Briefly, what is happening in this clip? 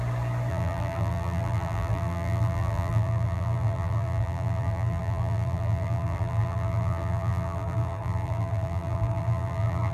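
Hot air rework station blowing steadily over a logic board: an even hum with a hiss and no change in level, heating a capacitor's solder to desolder it.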